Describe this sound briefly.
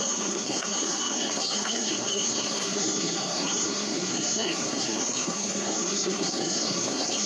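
Steady, high-pitched drone of insects with many short, scattered bird chirps over a low background hum.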